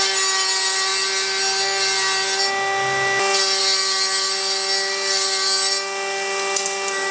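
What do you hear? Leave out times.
Table saw on a NISING combination woodworking machine running steadily and ripping pallet boards lengthwise.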